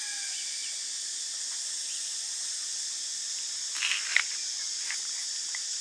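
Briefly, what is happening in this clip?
Outdoor yard ambience: a steady high hiss with a few short bird chirps, broken by several sharp taps and rustles.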